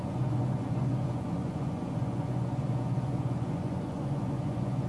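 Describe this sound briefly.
Car engine and tyre noise at steady highway speed, heard from inside the car as a constant low hum that does not change.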